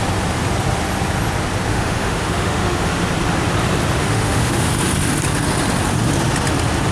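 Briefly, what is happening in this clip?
Steady traffic noise from a queue of cars waiting at a checkpoint, with no distinct events standing out.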